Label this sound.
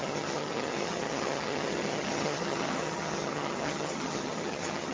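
freight train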